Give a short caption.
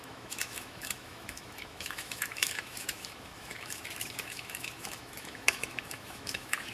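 Irregular crackling and clicking of hands handling food and packaging in kitchen preparation.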